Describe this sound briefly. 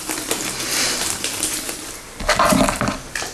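Slime being squeezed and kneaded by hand and stirred with a spatula in a glass bowl.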